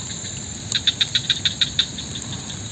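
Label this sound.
insect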